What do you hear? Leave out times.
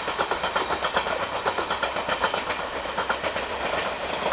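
A three-car diesel railcar train running past, its wheels clattering over the rail joints and its engines droning.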